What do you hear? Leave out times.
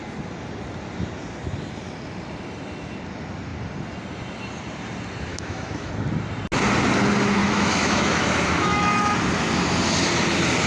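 Steady city traffic noise, a continuous rush of vehicles.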